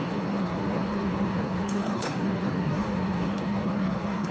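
A steady low hum with one sharp metallic clink about two seconds in: a wire-mesh strainer knocking against a steel pot while straining broth.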